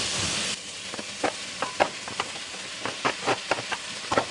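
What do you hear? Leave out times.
Vegetables sizzling in a frying pot.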